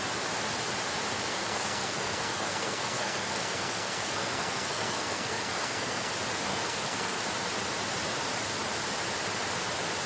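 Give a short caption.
Mountain brook splashing over small rocky cascades near the Krems karst spring, a steady rush of falling and running water.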